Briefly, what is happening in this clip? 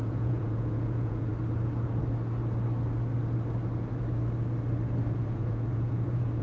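Steady car cabin noise while driving through a motorway tunnel.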